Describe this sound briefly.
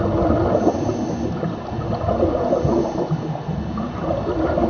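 Scuba diver's breathing through a regulator underwater.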